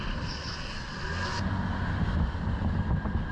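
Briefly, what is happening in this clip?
Small outboard motor running steadily, driving an inflatable boat at speed over choppy water.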